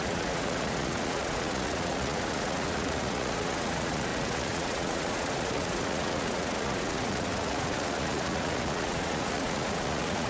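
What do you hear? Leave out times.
Helicopter hovering: loud, steady rotor and engine noise heard through the open cabin door, with no let-up as the hoist lifts.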